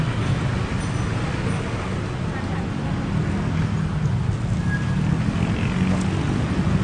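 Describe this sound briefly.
Steady rumble of heavy city road traffic: cars and motorbikes passing continuously on a busy multi-lane road.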